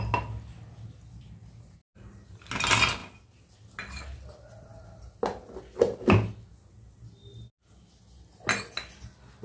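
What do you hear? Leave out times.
Stainless steel kitchen bowls and utensils clinking and knocking on a stone counter.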